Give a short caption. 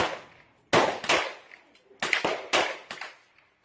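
GSG 1911 .22 LR pistol firing a string of about seven shots at an uneven pace, each a sharp crack that dies away quickly.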